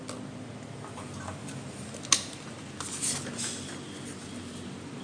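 A single sharp click, then the crisp rustle of a paper banknote being picked up and handled, over a low steady hum.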